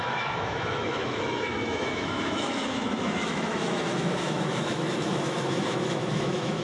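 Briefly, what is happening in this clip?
The Boeing 737's twin CFM56-7B turbofan engines at takeoff power as the jet climbs out overhead.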